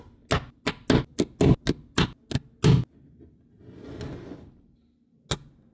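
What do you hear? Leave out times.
Small magnetic balls clicking sharply as they snap onto one another and onto the model, one after another at an irregular pace, sometimes in quick runs, with short pauses and faint handling rustle between.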